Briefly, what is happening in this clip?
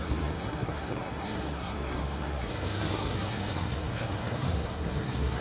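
Steady city background noise: a low rumble of distant traffic under an even hiss.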